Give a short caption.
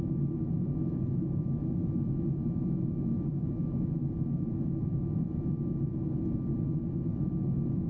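Jet airliner cabin noise during the climb after takeoff: a steady low rumble of engines and airflow, with a faint steady whine above it.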